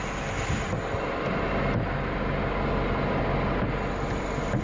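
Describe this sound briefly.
Sawmill machinery running steadily, with scattered sharp knocks of wood.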